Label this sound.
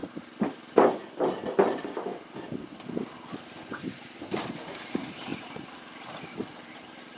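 RC car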